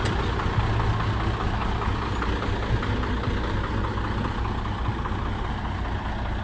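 A truck's diesel engine idling steadily.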